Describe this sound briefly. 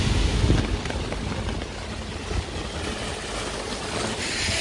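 Heavy rain on a city street.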